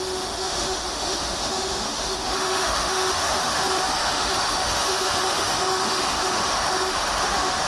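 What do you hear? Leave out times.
Jet airliner's turbofan engines running at taxi idle: a steady whine over a loud rushing hiss.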